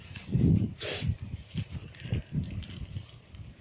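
Wind buffeting the phone's microphone in uneven low gusts, with a few faint knocks between them.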